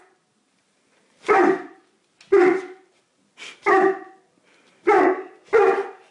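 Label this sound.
dog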